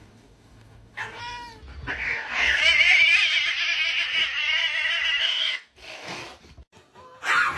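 A cat meows briefly about a second in, then gives one long yowl of about four seconds, a caterwaul. A burst of noisy sound follows near the end.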